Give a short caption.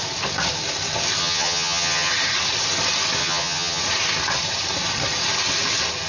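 Pork ribs and bitter gourd sizzling in a wok in a cornstarch-water sauce while a wooden spatula stirs them, with a few short knocks of the spatula against the pan.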